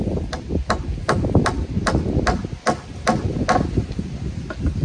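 Hand hammer striking at a timber beam overhead: about nine sharp, ringing blows in a steady rhythm of roughly two and a half a second, stopping a little before four seconds in.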